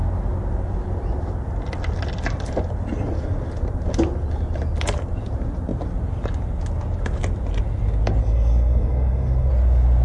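Scattered clicks and cracks as a caravan's corner J-moulding strip is pried away from its old sealant, bunched in the middle of the stretch. A steady low rumble runs underneath and grows louder near the end.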